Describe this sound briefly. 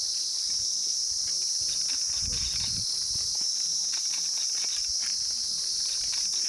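A steady, high-pitched insect chorus from the roadside vegetation, buzzing unbroken throughout.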